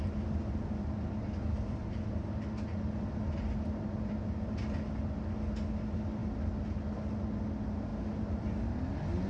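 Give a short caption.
Interior of a ZAZ city bus under way: a steady drone from the drivetrain over a heavy road rumble.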